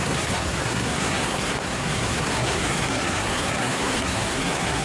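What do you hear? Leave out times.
Steady rain falling, an even hiss of drops without a break.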